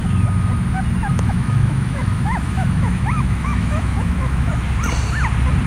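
Young puppies whimpering and squeaking: many short, high, rising cries, scattered and overlapping, over a low steady rumble.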